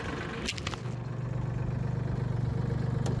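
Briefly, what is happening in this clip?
Mahindra compact tractor's diesel engine running steadily while grading dirt.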